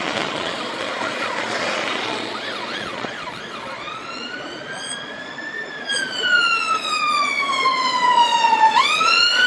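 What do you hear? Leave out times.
Ambulance siren wailing in slow rising and falling sweeps, getting louder as it drives past close by.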